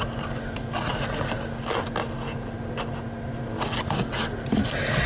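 Card stock being folded and pressed into a small box base by hand: faint rustling and creasing, with a sharp click about one and a half seconds in and several light taps and rustles near the end.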